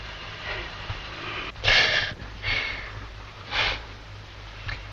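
Three short, sharp hissing breaths drawn in, the first the loudest, as antiseptic is dabbed on a cut hand and stings. A faint steady low hum lies underneath.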